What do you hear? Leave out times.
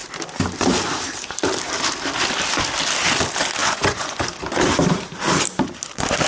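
Plastic packaging crinkling and rustling as hands dig through a cardboard box and pull parts out of their wrapping, with irregular louder crackles.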